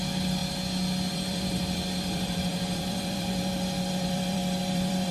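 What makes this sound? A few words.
industrial machine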